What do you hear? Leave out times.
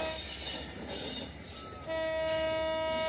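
Horn of a Class M11 (EMD WDG-4D) diesel locomotive.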